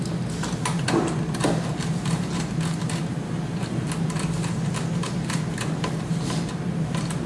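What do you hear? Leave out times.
Small screwdriver and fingers working the screw terminals of stepper motor drivers.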